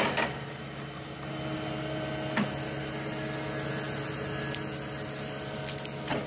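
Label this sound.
machine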